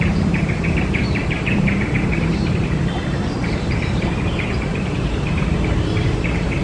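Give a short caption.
Outdoor ambience: a steady low rumble with rapid, high-pitched chirping recurring throughout.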